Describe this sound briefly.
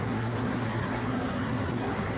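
Diesel locomotive engine running with a loud, steady low hum.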